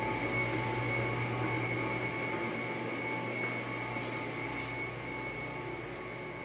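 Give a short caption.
A machine running steadily.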